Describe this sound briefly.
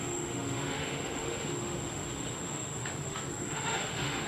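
Shallow water sloshing and trickling as a man wades and works a hand-held basket net among water lilies.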